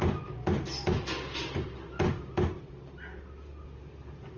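Sharp knocks on the panels of a flat-pack clothes cabinet being assembled: about six irregular strikes in the first three seconds, then faint handling.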